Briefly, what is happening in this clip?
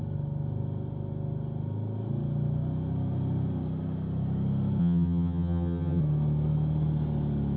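Arctic Cat Wildcat side-by-side's engine running under load, pulling in low range with four-wheel drive along a rutted track.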